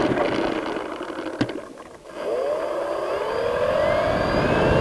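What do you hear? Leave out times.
Electric motor and propeller of a Fun Cub RC plane heard from its onboard camera: a loud whine that swings up and down in pitch again and again as the throttle is worked, with rushing air underneath.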